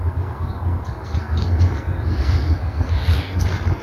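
Outdoor ambience: a steady low rumble with faint, high bird chirps now and then and a few soft clicks.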